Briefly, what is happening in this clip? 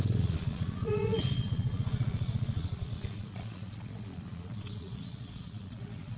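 Insects droning with one steady, high-pitched tone over a low engine-like rumble.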